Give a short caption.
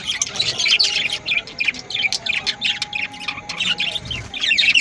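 A flock of budgerigars chattering and chirping continuously, swelling and fading in waves.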